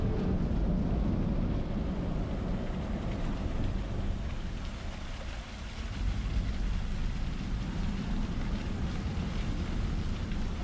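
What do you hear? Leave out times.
Steady rush of a small waterfall splashing into a pool.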